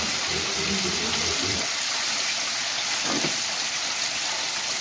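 Hot oil sizzling steadily in a skillet as French fries deep-fry, an even hiss.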